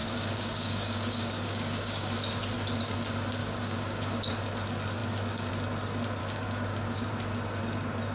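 Hot oil in a wok just taken off the heat, sizzling with fine crackles that die away as it cools. A steady low hum runs underneath.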